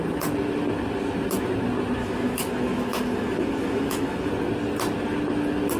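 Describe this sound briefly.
White cockatoo's beak crunching and snapping a wooden chew toy.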